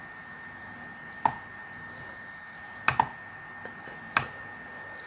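Computer mouse clicks: five short sharp clicks spread over a few seconds, two of them in quick succession, over faint room noise.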